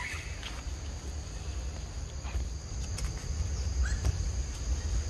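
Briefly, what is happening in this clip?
Steady high-pitched insect drone over a low rumble.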